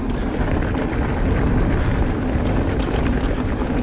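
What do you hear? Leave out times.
Mountain bike riding a dirt trail: tyre noise on the ground, with the bike's knocks and rattles over bumps throughout.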